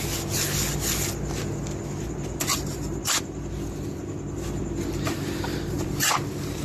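A small hand trowel tapping and scraping on wet cement and brick. There are a few sharp taps: two close together about two and a half seconds in, the loudest just after, and one more near the end. A steady low hum runs underneath.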